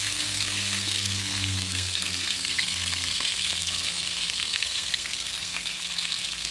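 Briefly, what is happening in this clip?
Small whole fish, baby giant trevally, frying in hot oil: a loud, steady sizzle that starts abruptly as they go into the pan.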